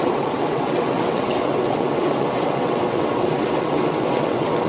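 Forrest Manufacturing Model 480i horizontal band saw running: the blade drive and the traveling table's drive going together as a steady, even mechanical noise with a faint hum.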